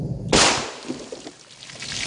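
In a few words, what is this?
gunshot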